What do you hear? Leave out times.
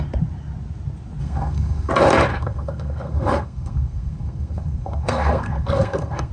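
Small irregular clicks, taps and rubbing of metal jewellery findings, chain and beads being handled as a bead is fitted onto an extender chain.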